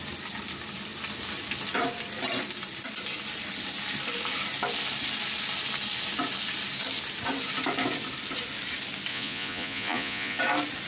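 Chopped okra sizzling in hot oil in a metal kadai while a steel spoon stirs it, with irregular clinks and scrapes of the spoon against the pan over a steady frying hiss.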